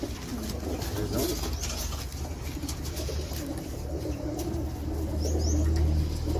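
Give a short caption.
Domestic pigeons cooing around a person hand-feeding them.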